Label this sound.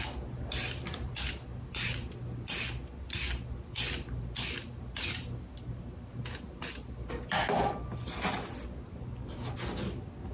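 vegetable peeler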